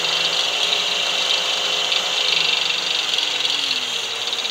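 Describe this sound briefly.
Diesel engine of a New Holland TM130 tractor groomer running under load while it tows a snow-grooming drag, its pitch rising and falling as the throttle and load change, over a steady high hiss.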